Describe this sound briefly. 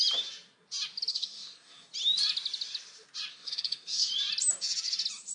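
Oriental greenfinch (grey-capped greenfinch, Chloris sinica minor) singing: phrases of rapid twittering chirps and trills, broken by short pauses.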